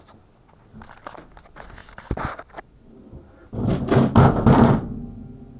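Rustling and knocking handling noise in bursts, loudest about three and a half to four and a half seconds in.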